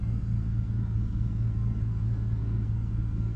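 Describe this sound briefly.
LiAZ 5292.67 city bus's YaMZ-53624 engine, running on compressed natural gas, idles as a steady low hum while the bus stands still.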